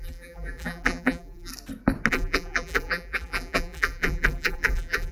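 Tiny metal whisk clicking and scraping against the sides of a small bowl as batter is whisked. The clicks come quicker and louder from about two seconds in, roughly five a second.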